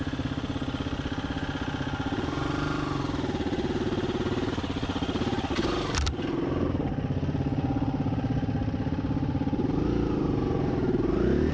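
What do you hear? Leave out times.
Dirt bike engine running at low speed under load, its revs rising and falling in short swells as it climbs a rocky trail.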